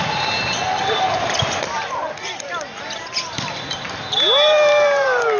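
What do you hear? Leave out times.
Indoor volleyball rally in a large hall: the ball being struck and shoes squeaking on the court over spectator chatter.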